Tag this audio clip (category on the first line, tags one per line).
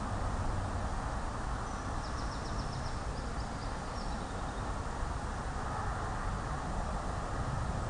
Soundscapes > Nature
data-to-sound
raspberry-pi
phenological-recording
natural-soundscape
Dendrophone
sound-installation
soundscape
modified-soundscape
nature
field-recording
weather-data
artistic-intervention
alice-holt-forest